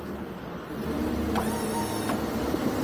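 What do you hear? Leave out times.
Ford F-350 pickup plowing snow: the engine runs steadily while the plow scrapes snow across the pavement.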